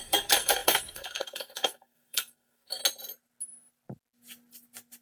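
Hammer tapping a punch into the eye of an old hatchet head resting on a steel anvil: sharp metallic clinks, a quick run of them in the first second, then scattered single taps. The taps are driving out a rusty nail and the rotted handle wood left in the eye.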